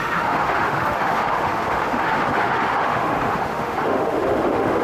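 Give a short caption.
Wind rushing over the microphone of a motorcycle riding at highway speed, mixed with road and traffic noise.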